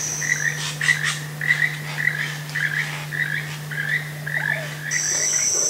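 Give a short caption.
Tropical rainforest chorus of insects and frogs.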